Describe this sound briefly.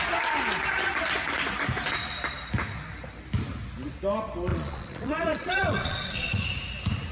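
Basketball game in a large gym: a ball bouncing on the hardwood court in scattered sharp knocks, with players' and spectators' voices carrying and echoing in the hall.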